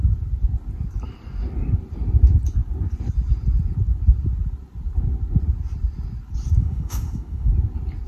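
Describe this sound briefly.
Close-miked chewing and wet mouth sounds of a person eating saucy spicy noodles, an irregular run of soft smacks with a few sharp little clicks.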